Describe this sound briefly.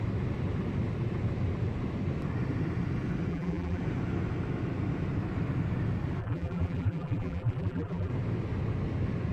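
Steady drone of a car travelling at highway speed, heard from inside the cabin: road and tyre noise with engine hum, heaviest in the low end.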